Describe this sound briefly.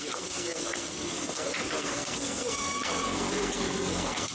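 Beaten egg sizzling on a large flat iron griddle, a steady frying hiss.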